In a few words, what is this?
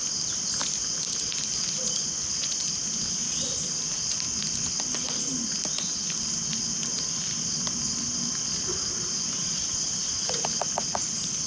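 insects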